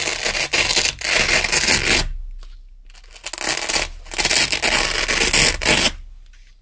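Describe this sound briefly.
Velcro hook-and-loop strips being peeled apart one after another.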